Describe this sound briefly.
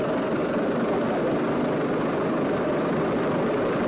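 Go-kart engine running hard on track, a loud, steady drone heard from on board the kart.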